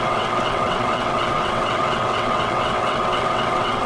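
A steady machine hum with fixed tones and a faint high whine pulsing about four times a second.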